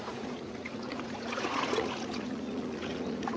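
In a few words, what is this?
waves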